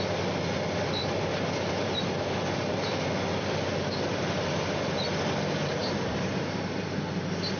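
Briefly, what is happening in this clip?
Self-propelled Dewulf RA3060 potato harvester at work: its Deutz six-cylinder diesel running under load with the steady clattering rattle of its digging and conveyor webs, a tractor running alongside.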